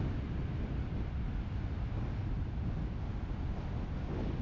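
Strong storm wind buffeting the microphone, a steady rough rumble heaviest in the low end, with the noise of surf from the sea mixed in.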